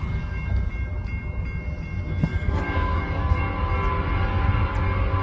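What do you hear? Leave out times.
Grade-crossing warning bell ringing as the gates come down.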